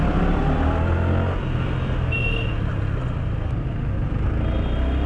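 Yamaha R15 V3's 155 cc single-cylinder engine running under a riding motorcycle, rising in pitch as it pulls away near the start and again near the end. A short high horn beep sounds about two and a half seconds in.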